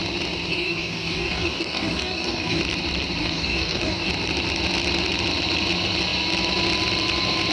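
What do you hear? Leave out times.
Motorcycle under way on a rough country road: steady engine and wind noise with frequent small clicks and knocks from the bumpy surface.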